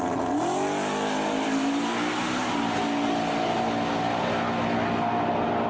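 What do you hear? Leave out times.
Drag-racing street cars' engines at a drag strip, loud throughout.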